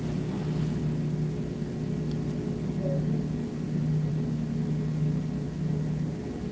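A steady low machine hum with a faint hiss.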